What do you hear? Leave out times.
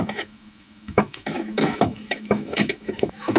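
A toy figure's feet tapped on a dollhouse floor as footsteps.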